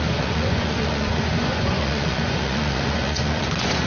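Steady low background rumble with faint, indistinct voices, and a few short clicks late on.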